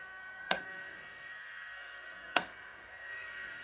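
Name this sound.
IPL hair remover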